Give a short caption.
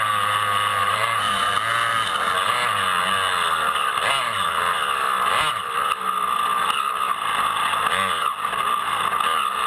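Dirt bike engines running at high revs, the pitch wavering up and down continuously with the throttle.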